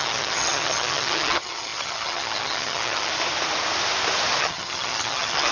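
Steady, heavy rain, a dense even hiss that dips abruptly twice.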